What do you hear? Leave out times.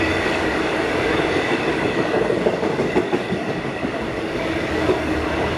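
Long Island Rail Road train of C3 bilevel coaches with EMD DM30AC locomotives at both ends passing at speed without stopping. A loud, steady rumble of locomotive and wheels on rail throughout.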